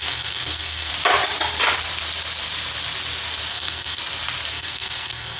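Diced carrot and potato sizzling in hot oil and ghee in a kadai, a steady hiss with a few sharp crackles about a second in.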